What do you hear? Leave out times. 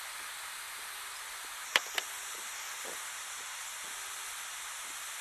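Handheld gas torch burning with a steady hiss, heating the plastic injected retainers of a drive shaft universal joint to soften them.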